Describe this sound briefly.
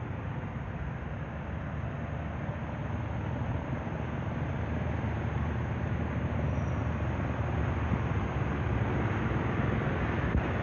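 Steady low outdoor rumble, slowly growing louder.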